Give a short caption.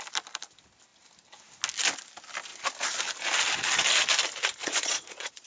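Plastic snow shovel scraping and chipping a sheet of ice off a wooden deck: crackling, clinking ice breaking up, with longer scraping runs.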